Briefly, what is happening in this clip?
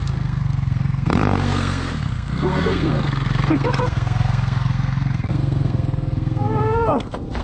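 Kawasaki 450 four-stroke dirt bike engine running hard on a rough trail, revs rising and falling, picked up on board the bike.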